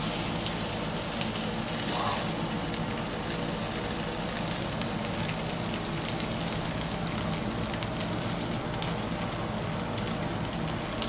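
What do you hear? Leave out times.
A huge 96 oz beef T-bone steak searing in a hot pan: a steady sizzle with small crackles and pops.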